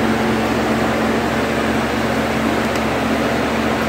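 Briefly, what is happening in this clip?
Steady electrical hum and whir.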